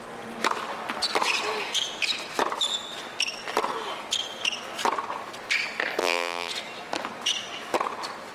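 Tennis rally on a hard court: a steady exchange of racket strikes and ball bounces, one every half second to a second, starting about half a second in. Short high squeaks of tennis shoes on the court come between the hits.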